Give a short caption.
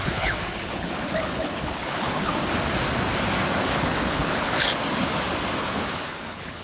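Surf breaking and washing up a sandy beach.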